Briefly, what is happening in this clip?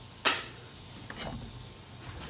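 A few sharp clunks and knocks, irregularly spaced, of handheld power tools being set down and handled on a wooden board.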